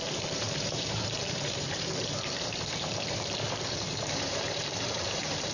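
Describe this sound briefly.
Marinated chicken and potatoes frying in hot mustard oil in a handi: a steady sizzling hiss full of fine crackles, just after the chicken has gone into the pot.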